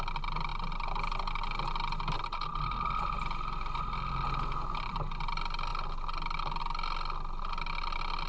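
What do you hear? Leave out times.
A rigid inflatable boat's engine running at a steady speed, heard from on board as a constant hum with a steady pitch.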